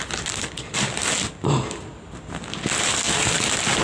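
Cotton saree cloth rustling and crinkling as it is handled, unfolded and turned over by hand. There are a few short rustles, then a longer, louder stretch of handling near the end.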